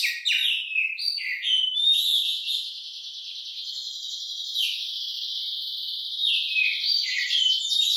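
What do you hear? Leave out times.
Oriental magpie-robin singing: quick, varied whistled and chattering phrases.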